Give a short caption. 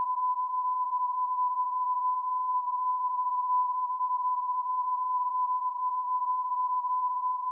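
Steady, unbroken 1 kHz sine-wave test tone: the line-up tone broadcast with a television test card.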